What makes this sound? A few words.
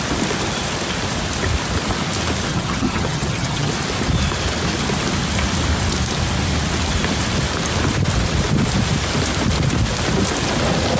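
rain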